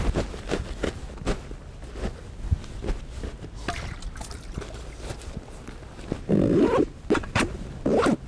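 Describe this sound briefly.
Vanquest Falconer-27 backpack of 1000D Cordura nylon being handled and repacked: scattered rustles and light knocks of fabric and gear.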